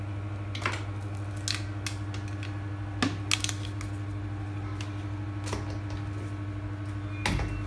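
Scattered light clicks and knocks of handling, about eight in all and loudest near the middle and near the end, over a steady low electrical hum.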